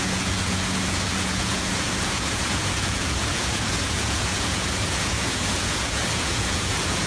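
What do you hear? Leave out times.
Heavy rain falling steadily, an even hiss.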